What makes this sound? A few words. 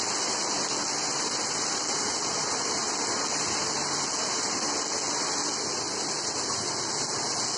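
rain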